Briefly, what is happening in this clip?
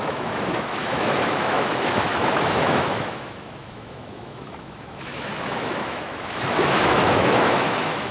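A rushing noise.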